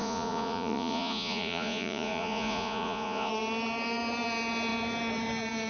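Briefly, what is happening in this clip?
Gasoline RC speedboat's two-stroke engine running at high speed with a high, buzzing whine.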